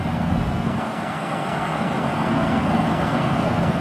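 Rice combine harvester running steadily as it cuts and threshes standing paddy, a constant engine note with mechanical noise over it.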